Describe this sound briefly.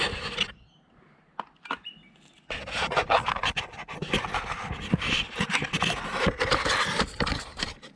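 Handling noise from a camera riding on a scratch-built model tram being grabbed and lifted by hand: two short scraping bursts.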